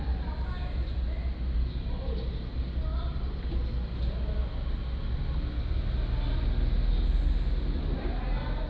水仙宮, Hsiao Liouciou Island - In front of the temple
In the square in front of the temple
Pingtung County, Taiwan